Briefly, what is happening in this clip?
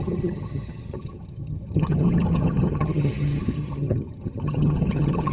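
Scuba diver breathing through a regulator underwater: a short hissing inhale.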